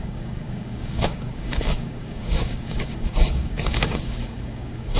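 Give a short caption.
Cloth rustling and scattered light scrapes and clicks over a low rumble, as a cat paws at an electric blanket's plastic controller.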